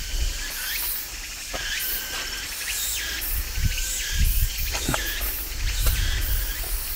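Insects chirping in a steady high background, with a few footsteps on the forest floor and a low rumble of wind on the microphone, strongest in the second half.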